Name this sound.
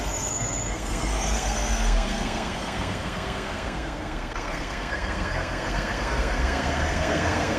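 truck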